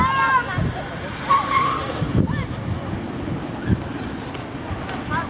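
Sideline spectators shouting encouragement in short calls, a few seconds apart, over a steady background of outdoor noise.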